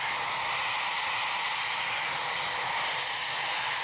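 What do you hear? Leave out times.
Eurofighter Typhoon's twin EJ200 turbofan jet engines running, a loud steady jet noise with a high whine held at one pitch.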